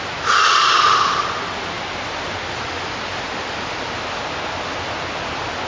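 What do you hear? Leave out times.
A man's long, breathy, whispered exhalations, the sounds of a 'healing sounds' breathing exercise.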